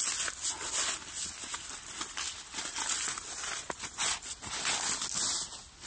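Nylon carry bag and chair fabric rustling and crinkling in irregular bursts as a folded camping chair is pulled out of its bag.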